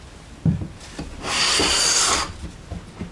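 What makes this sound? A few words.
hand plane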